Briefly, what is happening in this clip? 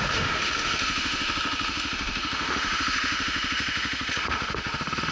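Voge 300 Rally's single-cylinder engine running on the move, its note rising and falling with the throttle.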